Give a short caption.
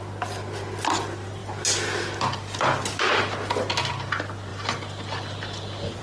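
A plastic paint cup being scraped out.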